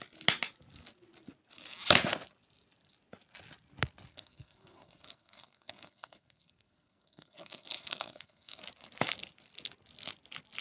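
Clear plastic shrink-wrap crinkling and tearing as it is picked and pulled off a cardboard box, in irregular rustles and crackles. There is a louder tear about two seconds in, a quiet stretch with only a few clicks in the middle, and denser crinkling over the last few seconds.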